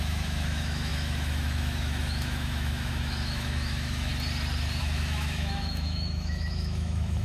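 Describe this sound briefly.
A steady low mechanical hum, as from a running engine.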